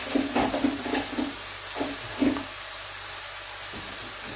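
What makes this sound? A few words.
frying onions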